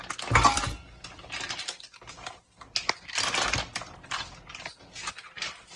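Raw chicken thigh pieces going into an empty stainless steel pot: a loud thump about half a second in, then a string of smaller knocks and clicks against the metal as more pieces go in.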